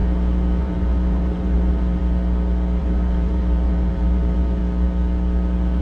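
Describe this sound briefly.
Steady electrical hum: a low drone with a stack of even tones above it, unchanging throughout.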